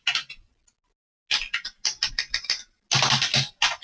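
Computer keyboard being typed on: quick runs of keystroke clicks, with a pause of about a second near the start and a fast flurry of keys about three seconds in.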